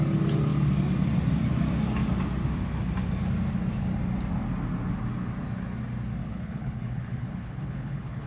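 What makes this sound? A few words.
traffic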